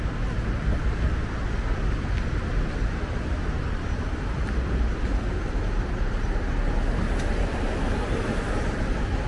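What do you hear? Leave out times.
Road traffic along a city street.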